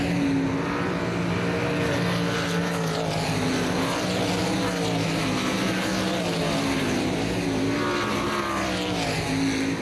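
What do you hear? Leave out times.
Several winged sprint cars racing on a dirt track, their engines running flat out and rising and falling in pitch again and again as the cars pass and lift and accelerate through the turn.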